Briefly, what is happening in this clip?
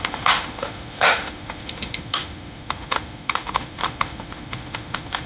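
Plastic RAM cover on the underside of an Asus Eee PC 1005HA netbook pressed into place.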